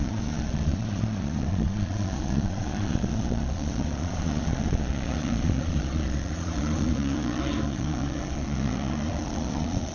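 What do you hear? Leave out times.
Off-road 4x4 engine running under load while driving on desert sand.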